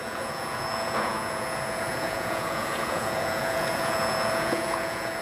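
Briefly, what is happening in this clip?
KitchenAid immersion blender pureeing cooked butternut squash soup in a pot.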